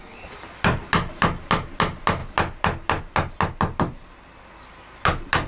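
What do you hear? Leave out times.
Mallet striking a carving chisel into a wooden log.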